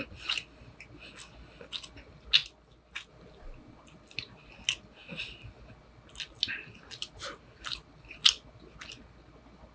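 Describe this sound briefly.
A person chewing a mouthful of spam musubi (rice and pan-fried spam) close to the microphone: quiet, irregular mouth clicks.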